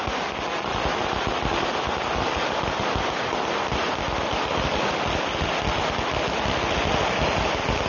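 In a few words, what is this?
firecrackers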